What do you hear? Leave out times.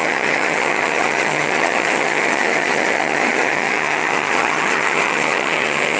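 Shallow river rushing over rocks and riffles: a steady, even rush of flowing water.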